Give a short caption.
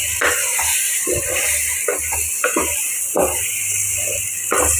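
Lentils being stirred into tomatoes and drumsticks in a cooking pot, the stirring utensil knocking against the pot a few times over a steady sizzle from the hot pot.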